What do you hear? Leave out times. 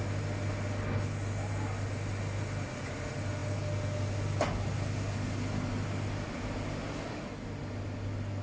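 2007 EMCOTURN E 45 CNC lathe running a machining cycle behind its closed door, coolant spraying inside.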